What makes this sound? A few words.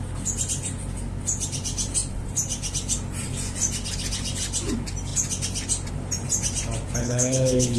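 canary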